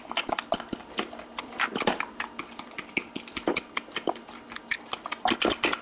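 Fork clicking against a bowl while beating raw eggs: quick irregular clicks, about three a second, coming faster a little over five seconds in.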